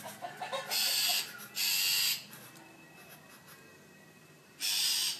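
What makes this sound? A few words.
chicken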